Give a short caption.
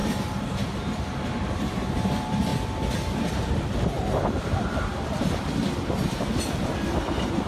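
Long freight train of open-top hopper cars passing close by: steady rumble and clickety-clack of the wheels over the rail joints.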